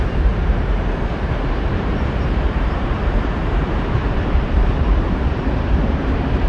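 Train at a station platform, a steady low rumble that neither swells nor fades.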